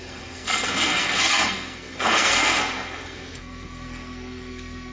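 Corrugated sheet-metal roofing panels being lifted and slid over one another, two loud scraping swishes about one and two seconds in. A steady low engine-like hum runs underneath.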